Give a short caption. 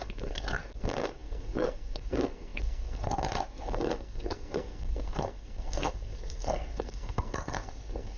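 Close-miked eating of a paste of blue Uzbek and Cambrian clay with white chalk mixed in: wet chewing and crunching, with dense, irregular mouth clicks throughout.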